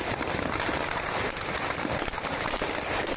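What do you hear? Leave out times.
Firecrackers packed inside a burning Ravan effigy going off in a dense, irregular stream of bangs and crackles.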